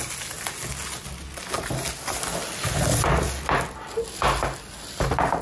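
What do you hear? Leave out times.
Plastic shrink-wrap being peeled and crumpled off a metal pencil tin: crinkling throughout.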